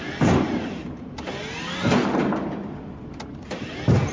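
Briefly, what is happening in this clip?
Small electric utility cart's motor whining up over and over as it lurches back and forth, with several thumps as it bumps against the tunnel walls.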